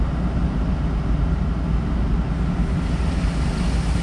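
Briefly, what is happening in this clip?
Road noise inside a moving vehicle's cab: a steady low rumble from the engine and tyres.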